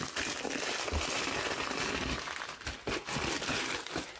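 Packaging crinkling and rustling as a parcel is handled and opened by hand, an irregular run of crackles.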